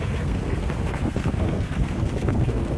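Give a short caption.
Wind buffeting the microphone: a loud, steady low rumble that sets in suddenly.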